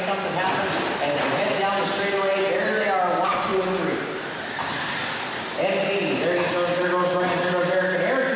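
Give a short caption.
Several radio-controlled short-course trucks racing, their motors whining and repeatedly rising and falling in pitch as they accelerate and slow through the corners, the sound echoing in a large hall.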